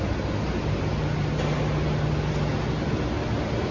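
Steady room noise of a large hall: an even rushing hiss with a low steady hum that comes in about a second in, typical of ventilation or air-handling equipment.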